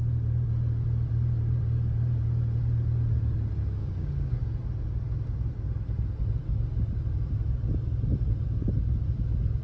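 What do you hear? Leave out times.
Car engine running while driving, heard from inside the cabin.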